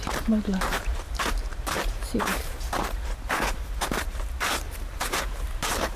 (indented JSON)
{
  "title": "sonopoetic path, Maribor, Slovenia - walking poem",
  "date": "2013-01-22 17:29:00",
  "description": "snow, steps, spoken words, almost dark",
  "latitude": "46.57",
  "longitude": "15.65",
  "altitude": "289",
  "timezone": "Europe/Ljubljana"
}